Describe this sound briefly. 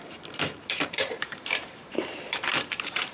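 Irregular clicks and taps of small plastic toy pieces being handled and knocked against a hard tabletop.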